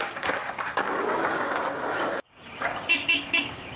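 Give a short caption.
Skateboard wheels rolling over stone paving, with a few sharp clacks of the board. After a sudden cut, street noise with a few short car-horn toots.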